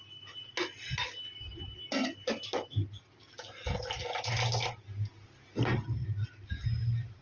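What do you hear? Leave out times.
A perforated metal strainer spoon scooping drained, part-boiled basmati rice and knocking against the pot. There are several irregular sharp clinks, one with a brief metallic ring, and a soft rustle of wet rice sliding off the spoon, with some dripping water.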